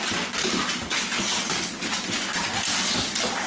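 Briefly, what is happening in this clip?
Dogs' claws clicking on a hardwood floor as the dogs walk about, a quick irregular run of clicks.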